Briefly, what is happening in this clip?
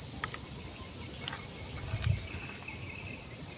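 Steady high-pitched chorus of insects, with a few faint ticks over it.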